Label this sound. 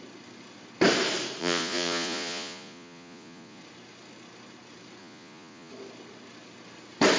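barbell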